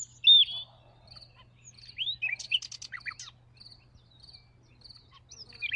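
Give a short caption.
Common nightingale singing: varied phrases of rapid repeated notes, trills and whistles, separated by short pauses.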